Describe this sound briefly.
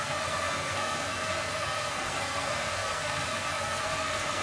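Steady, unchanging wash of noise with several faint held tones running through it: a droning noise passage from an experimental sound-collage track.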